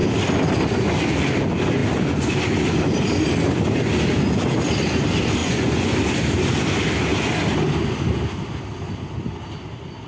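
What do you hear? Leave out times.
Twin ALCO WDG3A diesel locomotives approaching, their engines chugging louder.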